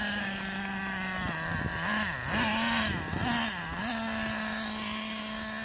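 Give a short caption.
Traxxas Revo 3.3 nitro RC monster truck's small two-stroke glow engine screaming at high revs on a flat-out speed run.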